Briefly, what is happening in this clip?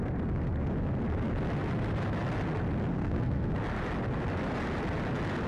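Steady, loud rush of airflow over the onboard camera's microphone on a 100-inch RC glider in unpowered flight, with no motor sound.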